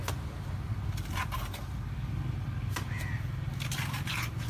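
A mason's trowel throwing and scraping cement plaster onto a brick wall, heard as a handful of sharp slaps and short scrapes over a steady low hum.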